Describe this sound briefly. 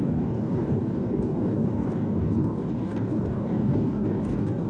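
Steady cabin roar inside a Boeing 737 MAX 8 in flight, from its CFM LEAP-1B engines and the air rushing past the fuselage, heard from a window seat over the wing.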